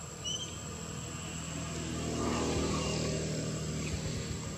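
A motor vehicle's engine running nearby, swelling to its loudest about two and a half seconds in and then easing off as it passes, with two short high chirps about half a second in.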